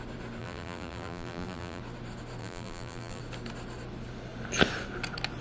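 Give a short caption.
Coloured pencil scratching faintly on a colouring-book page over a steady low hum, with a few sharp clicks and knocks.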